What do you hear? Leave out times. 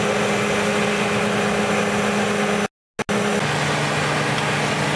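John Deere combine harvester and tractor engines running steadily with a constant mechanical hum.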